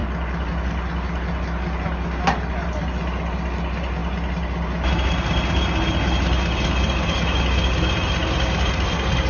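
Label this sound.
diesel locomotive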